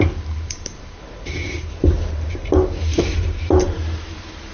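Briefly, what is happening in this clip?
Stripped metal parts of a P08 Luger pistol (bolt, firing pin and spring, magazine) being handled and set down: a handful of light clicks and metallic knocks.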